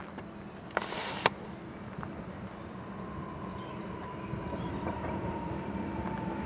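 EN98 electric multiple unit approaching, its rumble growing steadily louder, with a thin whine that slides slowly down in pitch as the train slows for the platform. About half a second in, a short burst of noise ends in a sharp click.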